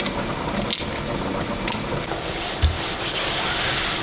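Raw prawns being peeled by hand: four small sharp clicks of shell coming away, about one a second, low in level.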